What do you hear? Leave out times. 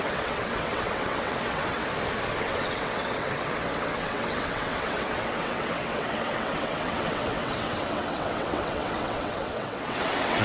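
Shallow mountain river rushing over stones, a steady rush of water.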